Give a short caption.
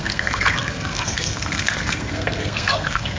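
Hands rubbing and squeezing raw chicken gizzards in a plastic basin of water: irregular splashing, with water trickling and dripping off the pieces.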